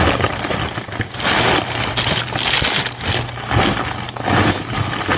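Plastic packaging wrap crinkling and rustling in uneven bursts as it is pulled off and handled, loudest about three seconds in, with one sharp knock at that point.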